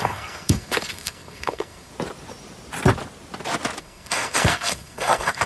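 Footsteps crunching over wood chips and bark, with two sharp knocks, one about half a second in and a louder one about two and a half seconds in, and rustling and scraping near the end.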